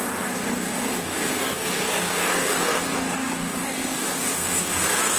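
Class 221 Super Voyager diesel-electric train departing, its underfloor diesel engines running steadily as the coaches roll past.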